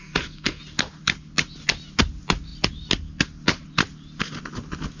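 Hands slapping and brushing sand and dirt off clothing: a steady run of sharp slaps, about three a second.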